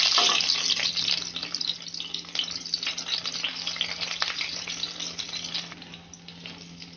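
Chopped garlic sizzling in hot mustard oil in a kadhai. It is loudest as the garlic goes in and fades steadily over several seconds, with a wooden spatula knocking against the pan now and then.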